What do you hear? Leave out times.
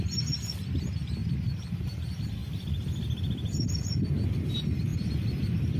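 Outdoor ambience: small birds chirping a few times, high and brief, over a low, uneven rumble.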